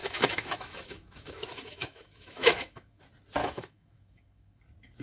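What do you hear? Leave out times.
Cardboard parts box handled and moved.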